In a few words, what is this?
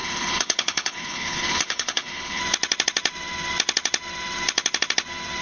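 machine gun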